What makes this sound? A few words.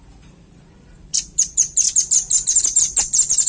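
nuthatch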